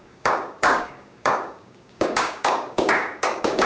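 Single hand claps, three spaced well apart and then quickening into a run of about five a second: a slow clap that builds up.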